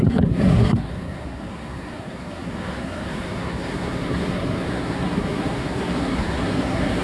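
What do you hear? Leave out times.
Beach fireworks display over the sea.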